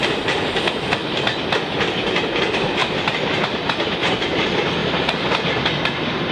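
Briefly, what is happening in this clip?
NSWGR 32 class 4-6-0 steam locomotive 3237 hauling its train past, with the clickety-clack of the carriage wheels over the rail joints.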